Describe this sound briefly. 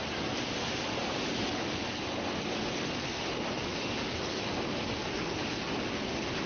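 Steady loud rushing machine noise from running tin-plate printing machinery.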